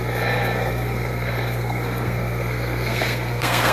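Steady low electrical hum under a soft, even watery hiss from the running aquarium setup and the gravel-vac siphon. A short rustle of handling comes near the end.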